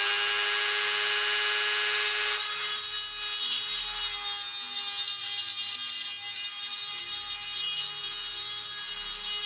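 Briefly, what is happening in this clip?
Handheld rotary tool with a long thin drill bit running at high speed, drilling through a resin moulding.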